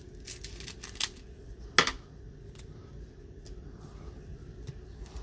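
Foil wrapper of a trading card pack crinkling and tearing in gloved hands: a few scattered sharp crackles, the loudest about two seconds in, over a low steady hum.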